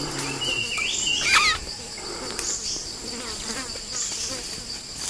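Insects droning with a steady high-pitched whine, with a few short chirps that wobble and fall about a half to one and a half seconds in.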